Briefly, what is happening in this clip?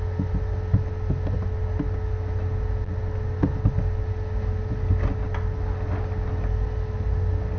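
Steady low electrical hum and rumble with a constant mid-pitched tone above it, broken by faint, irregular short clicks.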